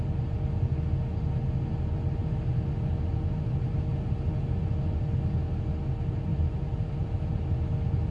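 Excavator's diesel engine idling steadily, heard from inside the operator's cab: an even low rumble with a constant hum above it.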